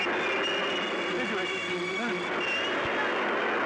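Busy street traffic: a steady rush of vehicle noise with people's voices calling over it.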